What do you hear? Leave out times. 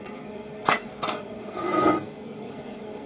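Scattered metal clanks of steel parts being handled on a steel welding table.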